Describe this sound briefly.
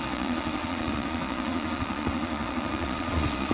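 Geeetech FDM 3D printer running a print.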